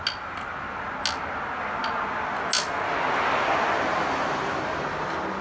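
Three sharp clicks about a second apart, the third the loudest, from a bicycle saddle and its seatpost clamp being shifted by hand while the saddle's tilt is adjusted. A soft steady noise swells and fades in the background midway.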